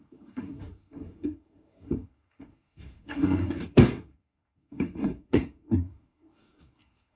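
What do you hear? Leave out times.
Handling noises from unpacking a table saw: cardboard packaging and parts being moved and set down, with irregular knocks and rustling.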